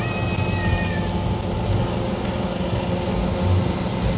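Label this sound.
animal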